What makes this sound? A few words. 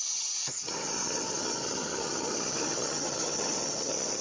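camp stove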